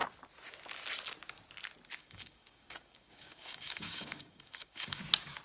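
Plastic sticker sheets and paper planner pages being handled, rustling and crinkling irregularly, with a few light taps.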